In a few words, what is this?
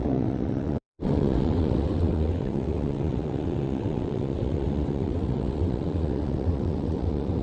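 weir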